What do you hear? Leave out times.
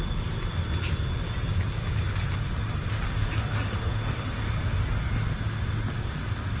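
Outdoor ambience.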